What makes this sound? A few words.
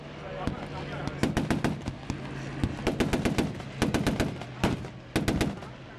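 gunfire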